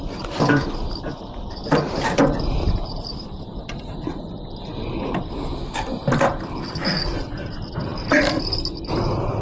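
Scattered knocks and rattles from handling a freshly landed gafftopsail catfish and a landing net on a dock's deck, a few sharp ones standing out. A steady high chirring of insects runs underneath.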